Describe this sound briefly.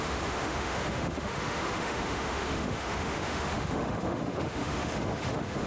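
Loud, steady rush of a river in brown flood, with wind buffeting the microphone.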